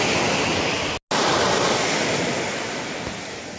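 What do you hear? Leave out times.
Small waves breaking and washing up on a dark sand-and-pebble beach.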